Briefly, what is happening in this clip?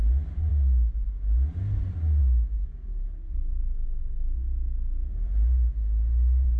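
The Lada Niva Travel's 1.7-litre four-cylinder petrol engine is revved repeatedly while the car stands still, as heard from inside the cabin.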